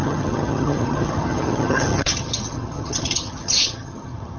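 A steady low rumble that cuts off abruptly about two seconds in. It is followed by a few light clicks and a short scraping rustle as small chainsaw carburetor parts are handled.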